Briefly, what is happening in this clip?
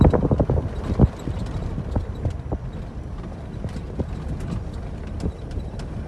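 A vehicle driving on a rough dirt road, heard from inside the cab: a steady low rumble with constant irregular knocks and rattles as it bounces over the uneven surface.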